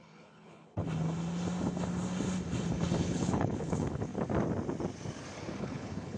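Wind buffeting the microphone over a 4x4 driving in loose sand. The sound gets abruptly louder about half a second in, and a steady low engine drone holds for a couple of seconds.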